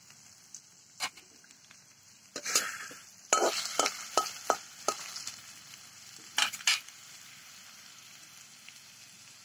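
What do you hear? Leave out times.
Chopped onions sizzling in hot oil in a steel kadhai.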